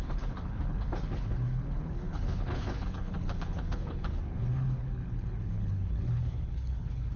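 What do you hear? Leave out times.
A car engine revving hard.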